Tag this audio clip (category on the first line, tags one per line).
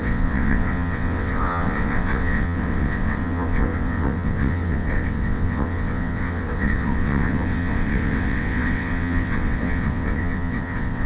Soundscapes > Nature
data-to-sound
raspberry-pi
alice-holt-forest
sound-installation
phenological-recording
Dendrophone
natural-soundscape
weather-data
nature
field-recording
modified-soundscape